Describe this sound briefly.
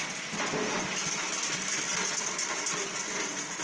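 Single-shaft shredder running under load, its rotor crushing hard plastic and cable scrap: a loud, dense clatter with frequent sharp cracks.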